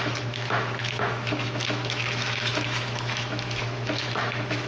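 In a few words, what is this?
paper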